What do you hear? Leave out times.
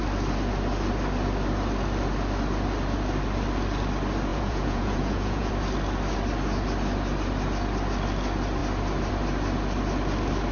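Korat cat purring steadily while its chin is scratched, with a soft, rapid rasp of fingers rubbing through its fur.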